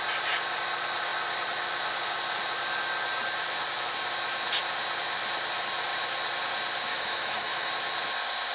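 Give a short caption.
A model SD40T-2 diesel locomotive's Soundtraxx sound decoder playing a diesel engine running steadily through its small speaker box, mixed with the whine of the model turntable's drive motor as it rotates.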